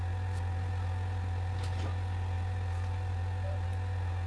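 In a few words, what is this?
electrical hum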